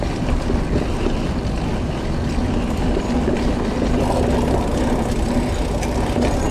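Mountain bike rolling along a dirt forest trail: steady tyre rumble and wind noise on the handlebar-mounted microphone, with small clicks and rattles from the bike over the ground and a faint steady hum through the middle.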